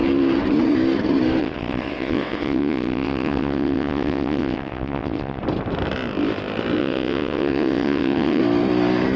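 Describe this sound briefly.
Dirt bike engine revving up and down over and over as it is ridden along a rough trail, with knocks and rattles from the bike working over the bumpy ground.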